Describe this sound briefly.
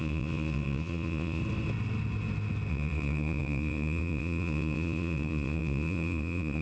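Motorcycle engine running steadily while riding at road speed, over a rush of wind noise.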